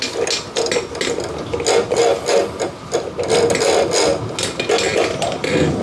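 A spin-on oil filter being screwed by hand onto the mount of a Kawasaki FJ180V mower engine: irregular rubbing and scraping strokes with light clicks as the hand turns the canister.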